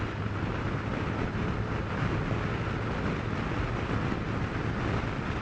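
Kawasaki Concours touring motorcycle cruising at steady speed: even engine hum under wind and road noise.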